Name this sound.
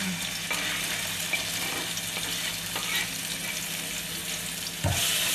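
frying food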